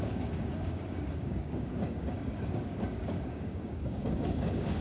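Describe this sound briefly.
Freight train of boxcars rolling past at close range: a steady heavy rumble with the rapid clickety-clack of steel wheels over the rail joints.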